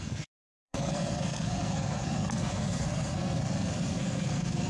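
A steady low outdoor rumble that drops out for a split second about half a second in, then carries on, with a couple of faint sharp clicks.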